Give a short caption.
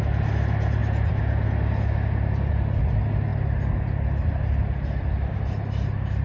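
Wind buffeting the microphone: a steady low rumble that flutters constantly, with a fainter hiss above it.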